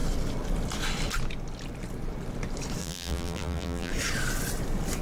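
Bigfin reef squid mantle squeezed by hand, forcing air and water out of the tube: a series of short wet squelching spurts, the longest about three seconds in, with some dripping into a bowl of water.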